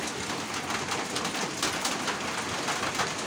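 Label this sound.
dove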